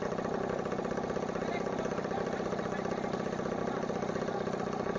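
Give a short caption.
Ultralight aircraft engine running steadily during a ground run, a fast, even chatter of firing pulses with no change in speed.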